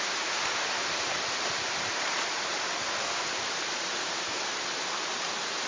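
Steady rustle of wind through tree leaves, an even hiss that holds at one level throughout.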